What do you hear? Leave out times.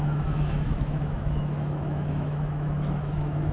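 A car engine idling.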